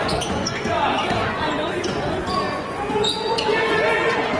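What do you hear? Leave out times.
Basketball being dribbled on a hardwood gym floor during live play, with the shouts and chatter of players and spectators running throughout, echoing in the large gymnasium.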